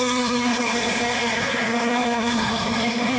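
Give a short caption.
Radio-controlled racing boats' small engines running at racing speed, a steady buzzing drone that holds its pitch.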